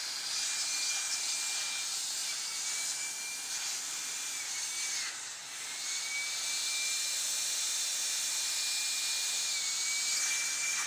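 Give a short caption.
Handheld electric air blower running steadily at full speed, a loud rush of air with a high motor whine that dips briefly in pitch a few times. The air is being blown over a photocopier's paper-feed roller assembly.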